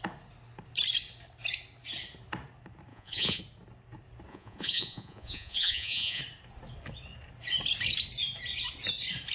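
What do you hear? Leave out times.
Lovebirds chirping: a steady stream of short, high calls.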